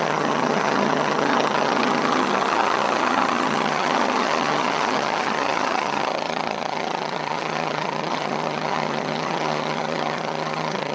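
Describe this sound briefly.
Helicopter flying overhead, its rotor and engine running steadily and loudly.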